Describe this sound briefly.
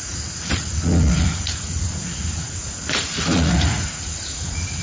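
Insects keep up a steady high-pitched drone. Brush rustles and debris is shifted around.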